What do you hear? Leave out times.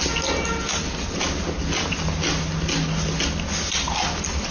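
Close-miked eating sounds: chewing with several sharp crunches of raw cucumber, and fingers squishing curry-soaked rice on the plate.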